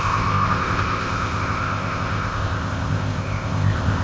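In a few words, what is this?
car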